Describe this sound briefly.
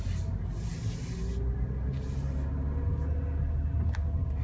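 2016 Scion iM's 1.8-litre four-cylinder engine and tyres heard from inside the cabin as the car drives slowly.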